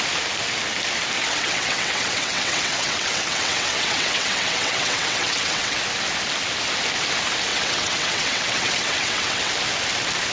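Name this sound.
rain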